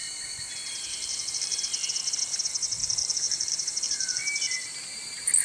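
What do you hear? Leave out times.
Tropical outdoor ambience: small birds chirping and whistling over a steady high insect drone.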